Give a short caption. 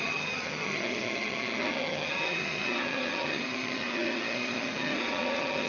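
Electric fishing reel motor whining steadily as it winds in line against a hooked fish from deep water, its pitch stepping and wavering slightly as the load changes.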